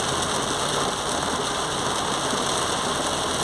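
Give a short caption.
Heavy rain falling on a car's roof and windshield, heard from inside the moving car as a steady, dense hiss, with the engine running low underneath.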